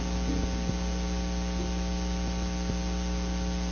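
Steady electrical mains hum, a low buzz with a stack of overtones, with a faint click or two.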